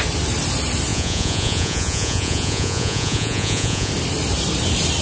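Gravity-feed spray gun hissing steadily as it sprays plastic primer onto a plastic car bumper.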